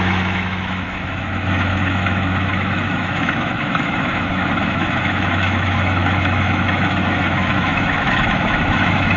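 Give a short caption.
Kubota DC-70 Plus rice combine harvester running as it cuts the crop.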